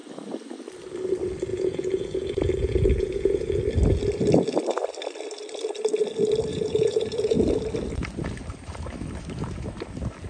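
Water pouring in a steady stream from a samovar's tap into a glass jar of grapes, the jar's ringing tone rising slowly in pitch as it fills. Near the end the pouring stops, leaving water bubbling around glass jars in a pot.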